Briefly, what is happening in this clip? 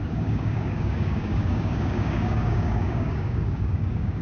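Outdoor background noise.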